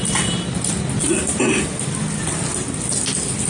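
Close-up eating sounds: chewing with soft wet clicks and smacks as rice is eaten by hand, with one louder short mouth sound about one and a half seconds in.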